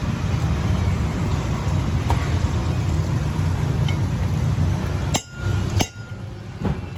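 Sharp metallic clinks from a steel drift bar knocking against the wheel bearing race inside an Isuzu Panther front hub: two ringing strikes about half a second apart late on, then a softer one. A steady low rumble runs underneath until the first strike.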